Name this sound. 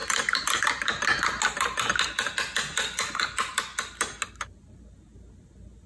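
spoon and bowl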